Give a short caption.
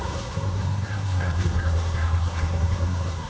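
Canine play vocalisations.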